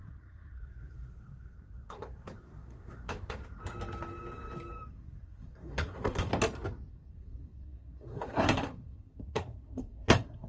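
Sony SLV-X327 VHS video recorder's tape mechanism working: a run of mechanical clicks and clunks, with a short motor whine about four seconds in and a longer whirr a little before the last two sharp clicks.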